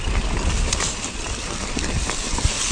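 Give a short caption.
Mountain bike riding over a dirt trail: tyres on loose ground and the bike rattling in many small clicks over bumps, with wind rumbling on the microphone.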